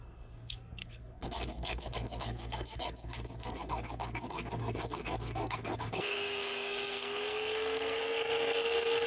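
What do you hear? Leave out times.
A hand file rasping in rapid strokes on a small metal brake part.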